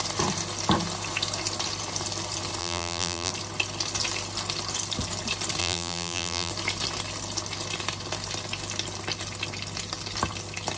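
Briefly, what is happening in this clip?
Tortang okra, okra and beaten egg, frying in hot oil in a pan: a steady sizzle full of fine crackles.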